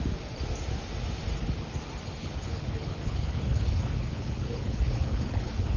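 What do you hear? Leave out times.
Low, steady rumble of a Boeing 747-400's four engines on approach, passing high overhead.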